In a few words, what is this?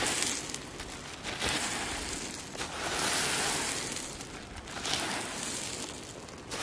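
gravel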